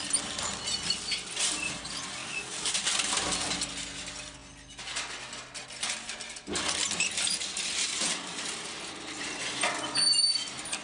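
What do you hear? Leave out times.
Crusher or shredder machine breaking up brittle material: a continuous jumble of crunching, cracking and snapping with short high squeaks.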